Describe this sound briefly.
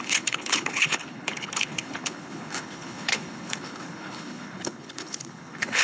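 Camping gear being packed away by hand: a storage bag's zipper being worked and fabric rustling, in two bouts of quick rasping clicks with a single sharp click between them.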